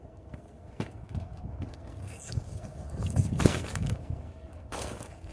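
Footsteps in snow among brush and twigs, irregular and soft, with a few louder steps a little past the middle.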